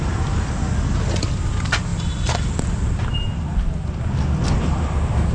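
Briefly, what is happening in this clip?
A motor vehicle engine running steadily, with a low, even hum, and scattered light knocks and clicks over it.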